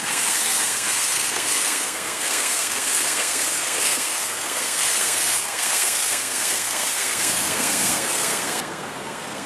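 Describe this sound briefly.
Water rushing past the hull of a moving boat, with wind buffeting the microphone in irregular gusts.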